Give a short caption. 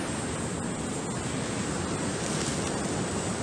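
Steady rush of a rocky mountain river's rapids, an even wash of water noise with no breaks.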